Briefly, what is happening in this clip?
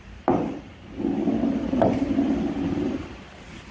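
Pool ball rolling on a melamine board and knocking against a wooden rail test piece with cushion rubber, as test bounces. There are several sharp knocks.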